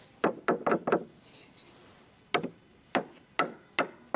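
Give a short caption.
Hammer knocking on the corner joint of a wooden panel frame. The blows are sharp and wooden.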